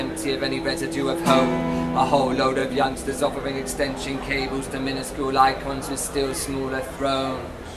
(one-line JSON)
{"title": "Rue Vian", "date": "2011-10-21 11:58:00", "description": "A Band of Buriers / Happening N°1 / part 3", "latitude": "43.29", "longitude": "5.38", "altitude": "47", "timezone": "Europe/Paris"}